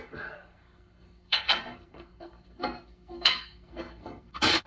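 Irregular metallic clinks, knocks and scrapes of a plasma-cut steel bumper shell and its bolts being handled against the vehicle frame, with a quicker, louder cluster of clanks near the end.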